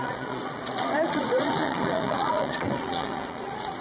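A car driving past on the street, with indistinct voices nearby and a single sharp knock close to three seconds in.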